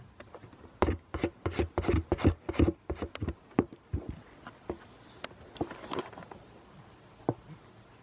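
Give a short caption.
A goat mouthing and bumping against the camera right at the microphone.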